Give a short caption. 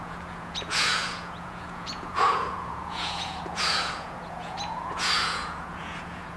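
A man's hard breathing through a set of jump squats.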